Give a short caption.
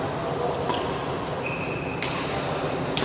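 Badminton rally.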